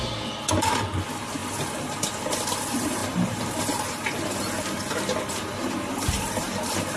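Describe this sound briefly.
Top-loading washing machine filling with water, a steady rush.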